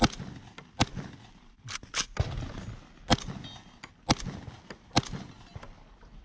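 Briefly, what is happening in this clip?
Vepr 12 semi-automatic 12-gauge shotgun firing at steel targets, about a dozen sharp shots at uneven intervals, some in quick pairs. It suffers a failure to extract, which the shooter puts down to a recoil spring that needs replacing.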